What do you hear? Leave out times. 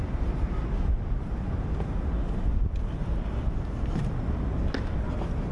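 Wind buffeting the camera's microphone in a low, gusting rumble.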